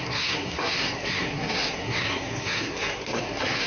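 Wooden spatula pressing and rubbing a roti-style flatbread around a dry nonstick tawa, making faint repeated swishing scrapes at about two strokes a second.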